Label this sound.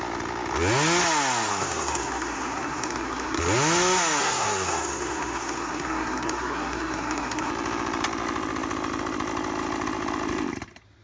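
chainsaw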